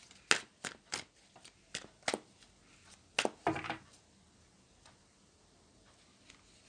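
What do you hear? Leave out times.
Tarot cards being handled.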